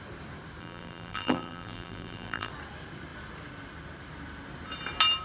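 Metal tools and parts clinking during a tyre change: single sharp clinks about one and a half and two and a half seconds in, then a louder cluster of clanks with a brief ring near the end.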